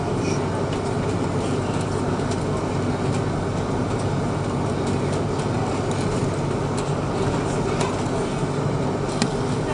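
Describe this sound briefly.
Airbus A330-200 cabin noise while taxiing: a steady engine drone and rolling rumble with a low hum, its loudness unchanging, broken by scattered faint clicks and rattles.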